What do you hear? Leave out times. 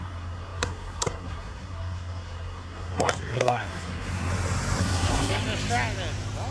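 Road traffic at an intersection, with a steady low rumble throughout.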